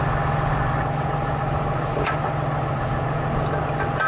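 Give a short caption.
Farm tractor's diesel engine idling steadily.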